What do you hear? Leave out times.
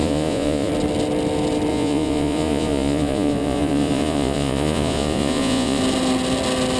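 Motorcycle engine running at steady, fairly high revs while riding through curves, its pitch creeping slowly upward, with wind rushing over the microphone.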